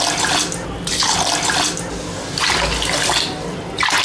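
Water poured from a steel tumbler into a steel pot of washed basmati rice, four separate pours, to set the rice soaking.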